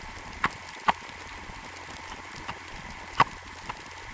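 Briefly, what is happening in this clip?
Steady wind noise on the microphone during paraglider flight.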